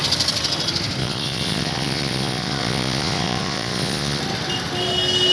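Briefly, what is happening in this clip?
Busy street traffic.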